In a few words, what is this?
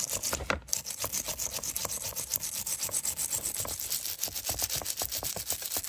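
scrubbing brush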